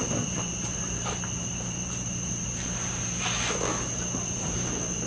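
Steady high-pitched whine over a low hum, with faint rustling of the dash pad being handled about three and a half seconds in.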